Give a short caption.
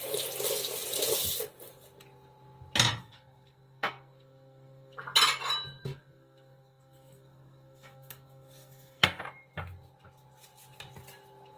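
Cleaver chopping vegetables on a plastic cutting board: single sharp knocks at irregular intervals over a faint steady hum.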